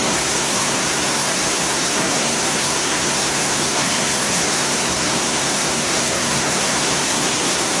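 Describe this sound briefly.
Steady, loud rush of flowing water, a waterfall or fast stream, unchanging throughout.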